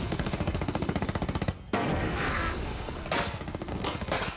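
Battle gunfire: a long rapid burst of machine-gun fire lasting nearly two seconds, then after a brief break scattered shots and bangs.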